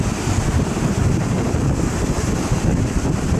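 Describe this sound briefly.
Heavy storm surf breaking and washing up the beach without a pause, with wind buffeting the microphone.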